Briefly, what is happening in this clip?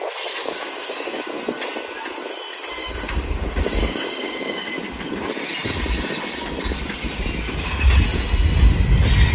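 Freight train of covered hopper cars rolling past, steel wheels rumbling on the rails with high-pitched wheel squeal that comes and goes.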